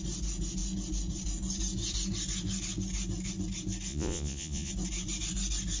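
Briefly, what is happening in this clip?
Kitchen knife blade being ground back and forth on the coarse side of a Norton Crystolon silicon-carbide bench stone.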